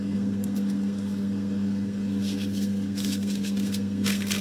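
Steady low electrical hum, with short bursts of crackling and soft wet squishing as hands lay salted squid pieces on newspaper, the handling noises bunched in the second half.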